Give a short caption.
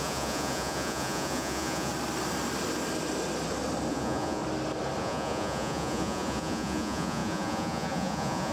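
Cummins QSL9 six-cylinder diesel engine of a Sullivan 900CH portable air compressor running steadily and loudly.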